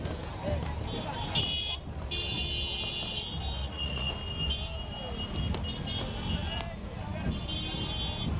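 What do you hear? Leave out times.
Motorcycle and car horns tooting again and again in a street packed with slow-moving motorcycles and cars, over engine rumble and crowd voices.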